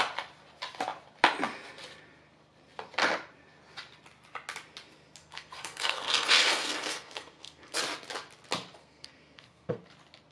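Thin clear plastic deli containers being peeled open and handled: a run of crackles, clicks and snaps, with a longer crinkling stretch about five and a half to seven seconds in.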